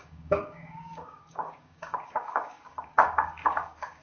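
Wire whisk stirring and scraping through wet semolina and curd batter in a ceramic bowl, a quick run of strokes about three a second.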